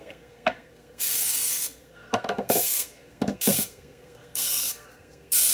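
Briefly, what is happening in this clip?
Aerosol cooking spray hissing in about six short bursts, the first the longest, sprayed over paper cupcake liners in a metal muffin pan, with a few light knocks of the can and pan between the bursts.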